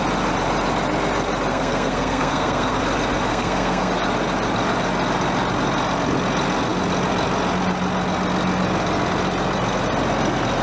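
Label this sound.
tractor engine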